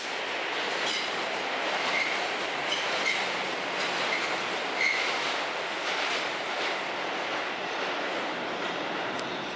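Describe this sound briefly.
New York City Subway R142 train passing at speed without stopping.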